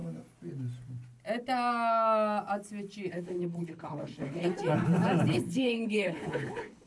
Riezupe sand cave excursion
Excusion in Riezupe quartz sand caves. 11 meters under ground.
Latvija